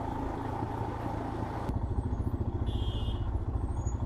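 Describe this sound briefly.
Motorcycle engine running with a steady low rumble at road speed.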